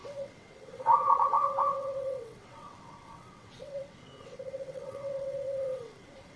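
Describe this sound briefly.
Local-strain zebra dove (perkutut) cooing.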